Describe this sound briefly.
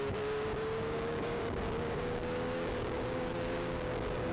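Compact speedcar's engine running hard in a race, heard loud and close from a cockpit-mounted camera. Its pitch climbs and dips several times as the driver works the throttle through the turns.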